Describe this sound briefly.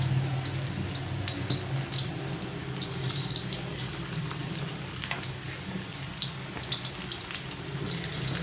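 Potato and onion lachha pakoras deep-frying in hot oil in a wok: steady sizzling with frequent small crackles and pops.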